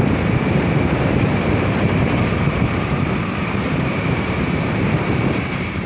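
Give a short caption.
Wind rushing and buffeting over the microphone of a moving motorcycle, a loud steady rumble with the bike running beneath it.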